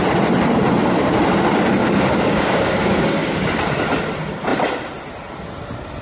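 Electric commuter train running past close by, its wheels rolling on the rails; the noise fades about two-thirds of the way through after a single short knock, then stays lower.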